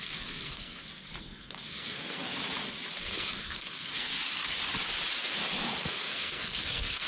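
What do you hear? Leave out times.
Rustling and crunching of dry leaf litter and undergrowth underfoot and brushing past, irregular.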